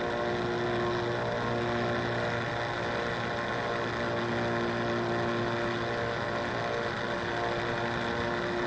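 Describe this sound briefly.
Motor and propeller of a radio-controlled model airplane, heard close up from a camera in its nose: a loud, steady drone of constant pitch.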